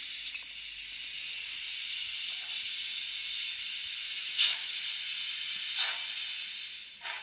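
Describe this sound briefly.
Steam hiss from the sound decoder of a Fleischmann N gauge BR 044 steam locomotive model, starting suddenly and running steadily.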